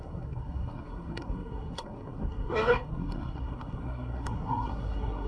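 A vehicle horn gives one short toot about two and a half seconds in, over a steady low rumble of road traffic, with a few scattered sharp clicks.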